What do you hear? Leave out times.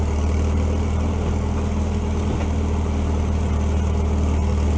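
Engine of an IH TD-6 crawler dozer running steadily.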